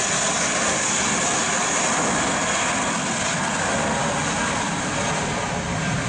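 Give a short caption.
Airbus A320-family airliner's twin jet engines spooling up to takeoff thrust.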